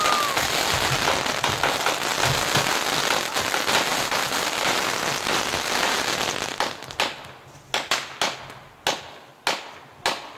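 New Year's Eve fireworks: a dense, continuous crackle of many overlapping bangs, with a short whistle near the start. About six and a half seconds in it thins out to separate sharp bangs, roughly two a second, each with a trailing echo.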